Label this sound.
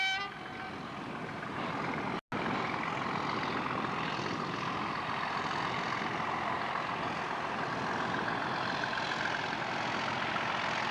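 diesel locomotive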